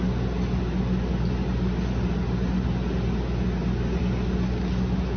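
A steady low hum over a constant background hiss, unchanging throughout, like a fan or other room appliance running.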